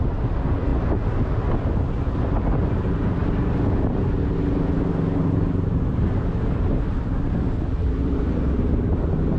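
Steady low wind rumble on the microphone, mixed with a low engine hum that is strongest around the middle.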